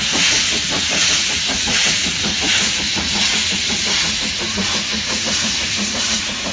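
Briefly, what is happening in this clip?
Narrow-gauge steam locomotive starting away with its train: a few separate exhaust chuffs.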